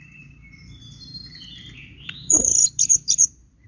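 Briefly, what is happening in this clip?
Male blue-crowned hanging parrot (serindit) calling to a female.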